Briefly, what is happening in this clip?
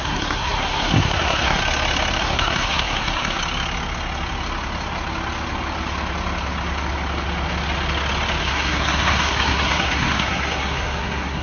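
Diesel engine of a 2001 International 4900 dump truck idling steadily. There are a few sharp clicks.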